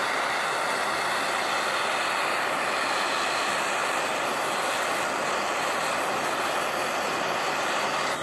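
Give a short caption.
Hand-held gas blowtorch on a screw-on cartridge burning at full flame close to the microphone.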